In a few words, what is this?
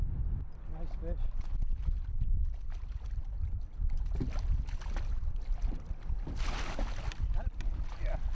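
wind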